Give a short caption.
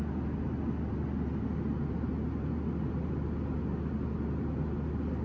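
Steady low roar of a flydubai Boeing 737's engines and airflow heard inside the passenger cabin.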